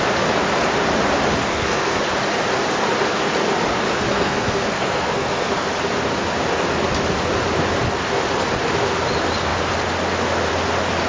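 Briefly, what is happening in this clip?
Heavy wind-driven tropical downpour from the remnants of a tropical cyclone.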